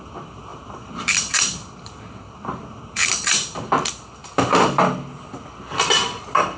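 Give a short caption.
Hands working wires into an electrical control panel.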